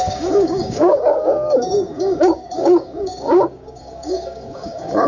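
A flock of sheep bleating, several animals calling over one another in wavering, quavering bleats, with sheep bells clinking faintly.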